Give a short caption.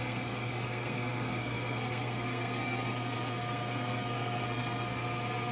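Home-built magnetron microwave plasma source running, a steady low hum with a few faint high steady tones over a light hiss, unchanged while the air plasma glows in the tube.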